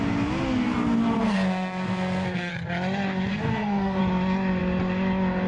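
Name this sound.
rally car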